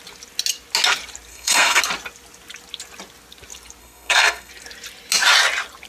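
Metal spoon stirring a thick, wet mixture of ground beef, crushed tomatoes, black beans and corn in a skillet, in several short separate strokes with quiet between them.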